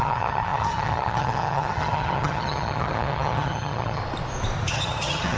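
Volleyballs hit and bouncing on a gym floor: a run of short knocks, with a cluster of sharp high knocks and squeaks about five seconds in.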